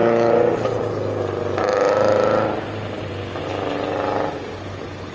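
Subaru Impreza's flat-four engine revs hard in three bursts as the car works through the cones, growing fainter as it pulls away.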